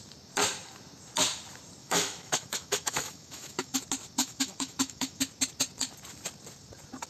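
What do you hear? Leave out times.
A blade chopping bamboo.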